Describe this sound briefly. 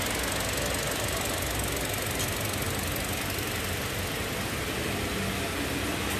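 2015 Chevy Cruze's 1.4-litre Ecotec four-cylinder engine idling steadily.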